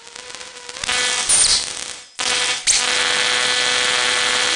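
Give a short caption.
Electrical hum and television static. After a quiet start comes a steady hum with a held tone.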